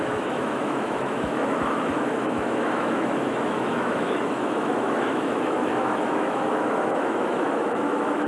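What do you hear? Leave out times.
A field of NASCAR Winston Cup V8 stock cars running together at reduced pace under caution: a steady, loud drone of many engines whose pitch shifts slowly as the cars circle.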